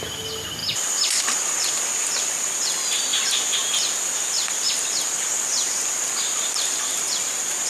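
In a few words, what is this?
insects and birds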